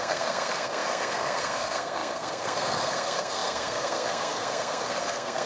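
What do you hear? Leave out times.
MAPP gas hand torch burning steadily, its flame played into a casting crucible to melt scrap gold.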